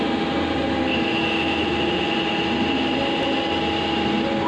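CNC lathe running, its spindle turning a metal bar while a turret tool cuts it: a steady machine hum, with a thin high whine that comes in about a second in and stops near the end.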